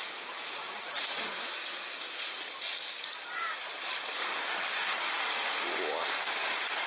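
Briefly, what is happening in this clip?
Small waves washing onto a sandy beach.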